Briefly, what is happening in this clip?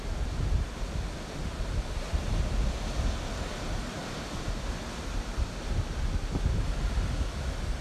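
Ocean surf washing in steadily, with slow swells in loudness, and wind rumbling on the microphone.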